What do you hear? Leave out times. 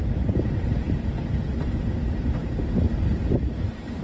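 English Electric V12 diesel engine of Class 37 locomotive 37075 working under power as it hauls a train, with wheel and rail noise.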